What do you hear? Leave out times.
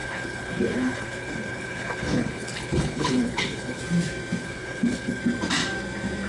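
Electric pottery wheel running with a steady whine while wet clay is pressed and centered by hand on the spinning wheel head, with soft wet rubbing.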